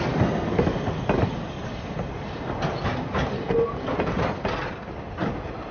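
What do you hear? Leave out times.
Steam whistle of Strasburg Rail Road 2-6-0 Mogul No. 89, a chord of several steady notes: a short blast.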